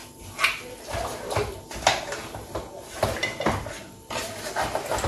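Wooden spoon stirring chunks of raw goat meat in a stainless steel pot, with irregular knocks and scrapes against the pot.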